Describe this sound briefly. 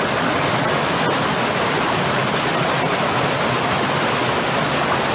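A mountain stream flowing: a steady, unbroken rush of water.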